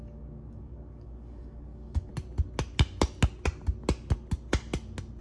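Glass jar of rose petals being shaken, giving a quick, even run of sharp clicks, about five a second, for about three seconds from about one and a half seconds in.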